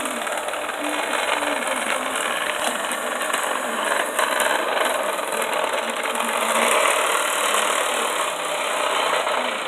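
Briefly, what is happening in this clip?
Hornby Class 395 model train running on its track: a steady whir from its small electric motor with the rattle of wheels over the rails and a few sharp clicks.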